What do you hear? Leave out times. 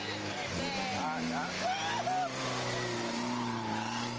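Toyota Meru (Land Cruiser Prado) 4x4 engine working under load as the SUV drives out of a river crossing and climbs a soft sandy bank.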